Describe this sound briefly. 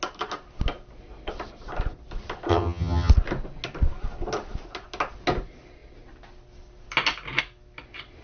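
Single-stage reloading press being worked through its strokes to factory-crimp .416 Barrett rounds: the handle and ram clunk, and brass cartridges clink against the shell holder and the loading block in repeated clusters.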